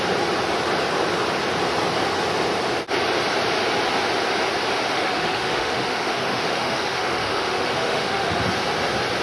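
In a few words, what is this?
ocean waves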